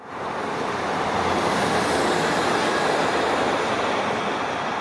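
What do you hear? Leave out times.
Passenger train running past on the line.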